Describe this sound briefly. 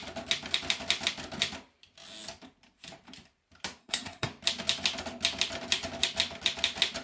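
Remington Rand Streamlined Model 5 manual portable typewriter being typed on: three runs of rapid key strikes, one per line.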